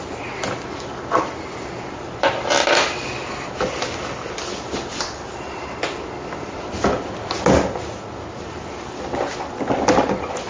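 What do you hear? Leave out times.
Scattered light clicks and taps of hand tools and parts being handled on a jet ski's handlebar.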